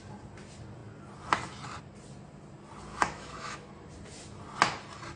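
Kitchen handling on a cutting board: three sharp clicks about a second and a half apart, with faint rubbing and scraping between them, as peeled potatoes are picked up and set down. A low steady hum runs underneath.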